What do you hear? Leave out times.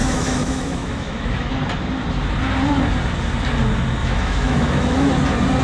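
Shrimp trawler's engine and hydraulic deck machinery running steadily while the trawl net is hauled aboard, a loud continuous drone whose pitch wavers slightly up and down.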